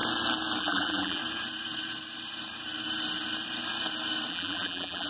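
Wire-feed (MIG) welder running a bead on a steel truck frame: a steady hiss that stops suddenly near the end as the arc is broken.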